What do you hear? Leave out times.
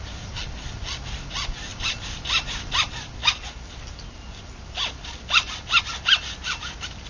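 PVC pipe being cut with a hand saw.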